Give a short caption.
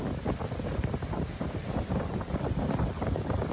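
Loud wind buffeting the microphone on a speeding open motorboat, mixed with the rush of spray and water along the hull.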